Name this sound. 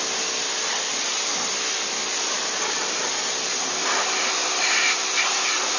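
pressure washer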